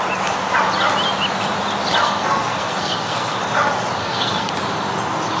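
Small birds calling with short chirps, one every second or so, over a steady background hiss.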